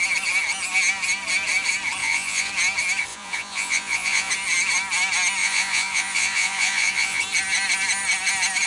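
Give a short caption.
Wood lathe running while a drill bit in the tailstock chuck is fed into the spinning sycamore blank. The bit gives a loud, pitched screech in two long passes.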